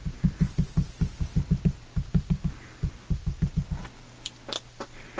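Rapid soft tapping as a small mini ink cube is dabbed over and over onto a clear stamp on an acrylic block to ink it, about five or six taps a second. The tapping stops about four seconds in, and a few light clicks follow near the end.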